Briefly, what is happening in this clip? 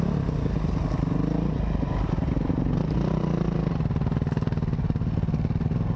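Off-road enduro motorcycle engine running hard, its pitch rising and falling again and again as the throttle is opened and closed over rough ground.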